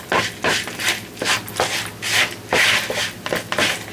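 Wooden spoon stirring a thick ricotta and parmesan cheese mixture in a mixing bowl: faint, irregular knocks and scrapes of the spoon against the bowl, two or three a second.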